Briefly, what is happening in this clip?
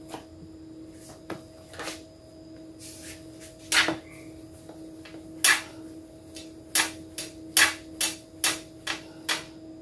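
Red plastic dough scraper knocking against the table in irregular sharp clicks as bread dough is chopped into portions.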